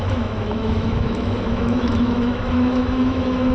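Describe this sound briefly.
A motor vehicle engine running steadily, its hum slowly rising in pitch, with a low rumble and a few sharp clicks.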